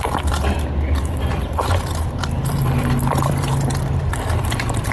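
CuloClean portable bidet nozzle on a plastic water bottle, squeezed by hand to fire several short squirts of water that spatter onto a hand.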